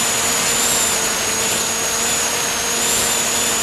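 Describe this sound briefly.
Brushless electric motor and propeller of a C1 Chaser FPV plane, heard from its onboard camera: a steady motor whine with slight changes in pitch, with a few short gusts of wind hiss.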